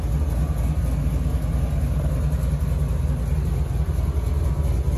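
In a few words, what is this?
truck engine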